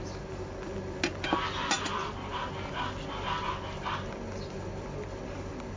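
An animal calling in a quick series of short calls, with two sharp knocks just before and as the calls begin.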